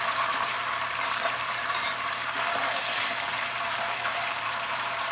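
Firm tofu cubes just tipped into hot oil in a cast-iron skillet, frying with a steady sizzling hiss and fine crackle, while a metal slotted spoon stirs them in the pan.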